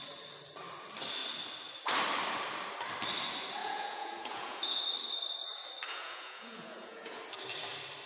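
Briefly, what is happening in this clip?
Badminton rally: rackets hitting the shuttlecock and shoes squeaking on the court mat, echoing in a large hall, with a few voices.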